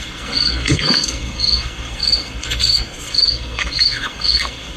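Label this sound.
cricket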